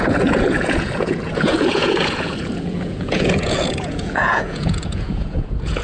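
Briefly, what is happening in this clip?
A hooked bonito thrashing at the surface right beside a kayak, water splashing in irregular bursts.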